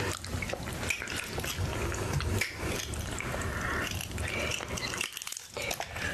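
Close-miked eating sounds: wet, crackly smacking and handling of buttery seafood, with many sharp clicks of mussel shells and a spoon against a bowl of sauce.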